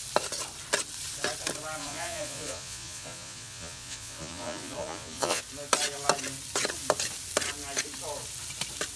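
Metal spatula scraping and clacking against a wok as chopped garlic sizzles in hot oil, with sharp knocks every so often and a few brief wavering tones. The frying hiss falls away near the end.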